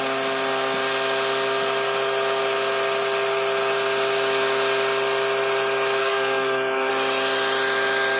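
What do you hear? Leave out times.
Small engine of a motorized tea-plucking machine running steadily at high speed and constant pitch, shearing tea shoots and blowing them into its cloth collecting bag.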